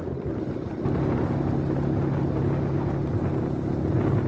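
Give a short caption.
Motorcycle engine running under way, a steady note that shifts in pitch a few times with the throttle.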